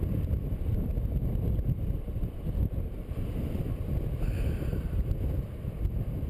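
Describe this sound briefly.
Wind buffeting the microphone of a camera carried on a paraglider in flight: a continuous low rumble that rises and falls.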